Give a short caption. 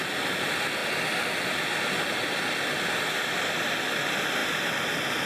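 Handheld gas torch flame burning steadily, a loud, even hiss, as it burns the aluminum and other layers off a phone's titanium frame.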